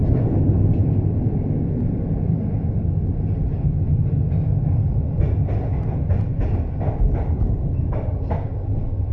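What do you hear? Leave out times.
HF 11 AC tram running along the track: a steady rumble of wheels and drive.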